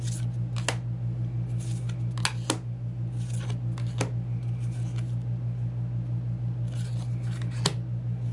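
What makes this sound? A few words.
photocards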